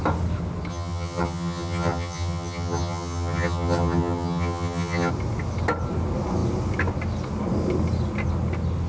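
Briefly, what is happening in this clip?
Camshaft of a 5.3 L LS V8 being drawn out of the block by hand, its lobes and journals clinking and scraping against the cam bearings, in irregular short metallic clicks.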